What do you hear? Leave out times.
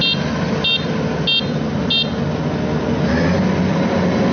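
Kubota tracked combine harvester's diesel engine running steadily under load as the machine crawls through deep, soft mud.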